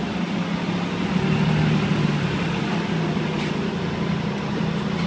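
Supercharged Lotus Exige S engine idling steadily through a Larini track exhaust, an even low hum with no revving.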